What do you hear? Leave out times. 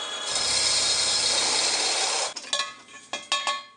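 Steel fabrication sounds.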